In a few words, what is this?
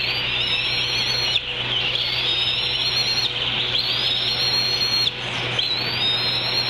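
bird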